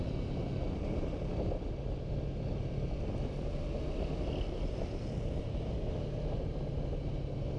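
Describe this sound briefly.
Yamaha R3's parallel-twin engine running steadily at cruising speed, nearly buried under heavy wind rush on the microphone.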